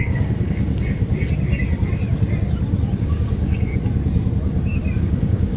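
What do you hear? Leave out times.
Outdoor ambience.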